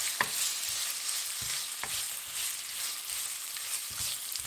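Sliced onions, garlic and turmeric sizzling in sesame oil in a non-stick wok, with a steady hiss, while a wooden spatula stirs them, scraping and giving a few light taps against the pan.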